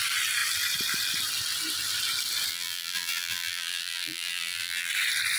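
Potato and eggplant pieces frying in oil and masala in a karahi: a steady sizzle with a few faint crackles.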